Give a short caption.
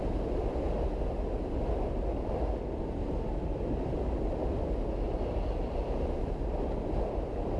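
Steady, muffled rush of airflow buffeting a GoPro microphone on a hang glider in flight.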